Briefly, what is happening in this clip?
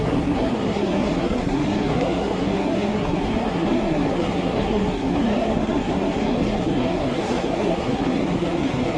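Steady rushing of river water flowing over shallow rapids and riffles.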